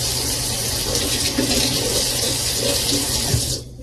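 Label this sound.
running water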